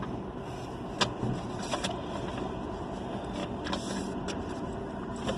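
A few short clicks and light handling noises, the sharpest about a second in and a small cluster near the end, over a steady low background hum inside a parked truck cab.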